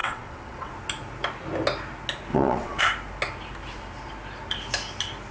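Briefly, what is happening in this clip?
Metal spoon stirring cornflour into warm milk in a small ceramic bowl, ticking and scraping against the bowl in faint, irregular light clicks.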